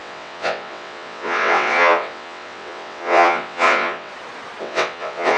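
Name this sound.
chainsaw file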